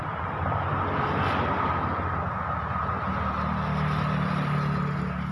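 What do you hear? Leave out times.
An engine running.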